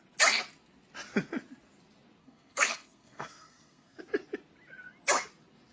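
A chihuahua makes three short, harsh noisy bursts about two and a half seconds apart, with smaller yips or whines between them.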